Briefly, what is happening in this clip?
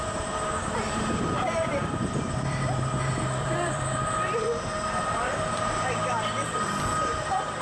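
Steady mechanical whine and hum of a Zamperla Volare flying coaster train rolling into its loading station.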